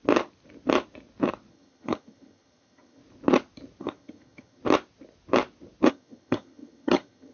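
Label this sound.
chewing clay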